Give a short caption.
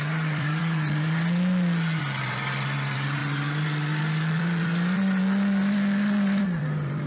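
Six-cylinder car engine racing on dirt, heard from inside the car, its pitch climbing in long pulls and dropping back several times.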